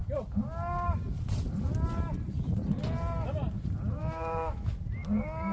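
Cattle bawling, about eight short calls in quick succession, each rising and falling in pitch, over a steady low noise.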